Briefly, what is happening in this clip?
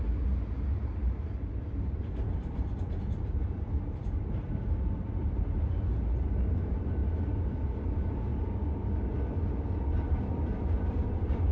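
Blackpool Balloon 700 double-deck heritage tram running along the track, heard from the driver's cab: a steady low rumble of motors and wheels on rail.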